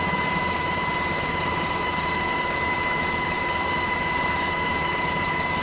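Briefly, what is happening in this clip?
Steady helicopter cabin noise: a constant turbine and gearbox whine over an even rushing rumble.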